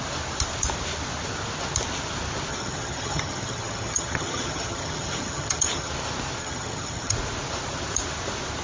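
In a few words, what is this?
computer keyboard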